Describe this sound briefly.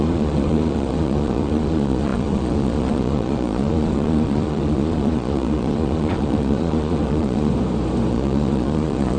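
JCB backhoe loader's diesel engine running steadily as the machine works over loose soil.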